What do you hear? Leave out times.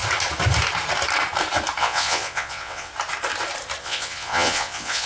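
Brown wrapping paper crinkling and rustling in irregular crackles as gloved hands unwrap a part.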